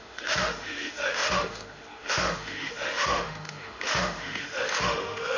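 Football supporters chanting in unison, with a big drum struck at an even pace of a little over one beat a second.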